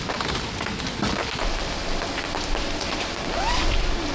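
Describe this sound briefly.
Rain pattering on a polycotton camping tarp overhead, with irregular sharp drips over a steady hiss.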